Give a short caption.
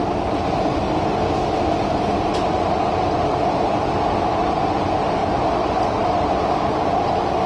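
Taichung MRT Green Line metro train running at a steady speed on elevated track, an even, unbroken rolling and motor sound heard from inside the car.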